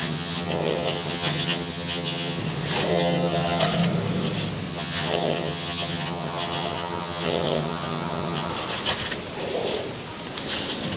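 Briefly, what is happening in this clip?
Crochet hook and yarn being worked stitch by stitch, close to the microphone.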